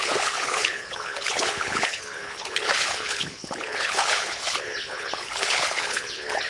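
Muddy water splashing and sloshing as a steel bowl and a plastic bowl repeatedly scoop it out of a shallow pit and fling it aside: hand-bailing the water away to expose the fish.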